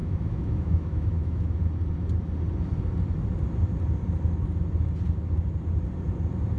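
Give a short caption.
Airbus A320 engine and airflow noise inside the cabin, heard from a window seat over the wing during the climb after takeoff: a loud, steady low rumble with a few faint steady tones above it.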